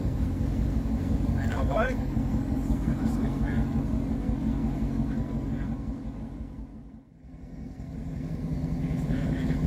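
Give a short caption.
A car engine idling steadily.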